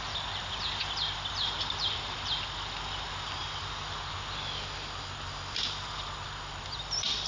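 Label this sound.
wire tightener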